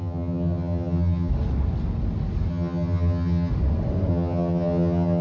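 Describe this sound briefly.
Car driving off in city traffic.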